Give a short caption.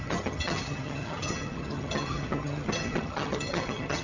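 Steam excursion train's passenger cars rolling past close by, their wheels clicking and clanking over the rail joints.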